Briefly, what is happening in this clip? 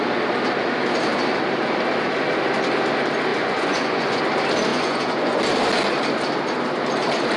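City transit bus cruising at highway speed, heard from inside the cabin: a steady drone of engine, drivetrain and road noise with a few light rattles.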